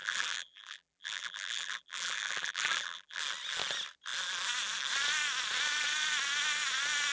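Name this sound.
electric motor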